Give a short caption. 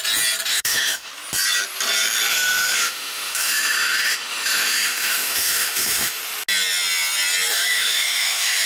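Electric angle grinder with an abrasive disc grinding the steel of an axe head cut from a tractor ploughing disc: a loud, harsh hiss of metal being abraded. It breaks off briefly a few times and resumes.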